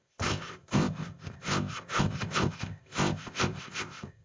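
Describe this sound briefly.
Light clicks and taps of small wooden model parts being handled.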